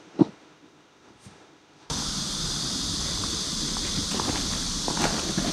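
Outdoor ambience: quiet at first, with a few faint knocks and one sharp tap about half a second in, then about two seconds in a louder steady high hiss cuts in suddenly and holds.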